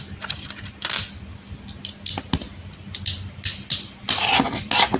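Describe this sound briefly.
Plastic Lego bricks being handled and pressed together by hand: irregular sharp clicks and snaps.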